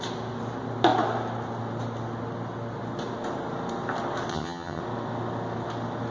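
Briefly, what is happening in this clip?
Hand tools clinking and clanking on metal tractor parts.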